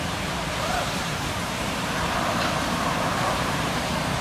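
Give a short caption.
Steady outdoor background noise, a low rumble under a hiss, with no distinct single sound standing out.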